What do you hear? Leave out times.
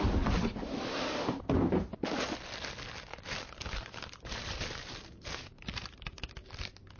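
Cardboard box and packing being handled while unboxing: irregular rustling and crinkling of cardboard and wrapping, with several knocks and thuds as parts are lifted out and set down.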